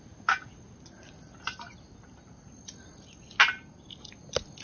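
A steady high insect trill, with scattered soft clicks and snaps of bean pods being split and shelled over a steel plate.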